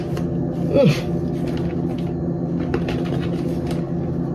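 A woman gives a short falling "mm" hum about a second in, over a steady low electrical hum, with a few light clicks as a spice bottle is handled over a plastic bag.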